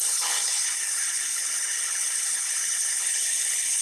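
Shop-air-powered vacuum coolant refill tool hissing steadily as compressed air rushes through it, drawing a vacuum on the car's cooling system before fresh coolant is pulled in.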